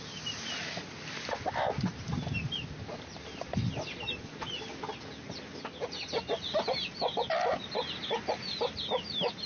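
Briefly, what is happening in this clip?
Chickens clucking.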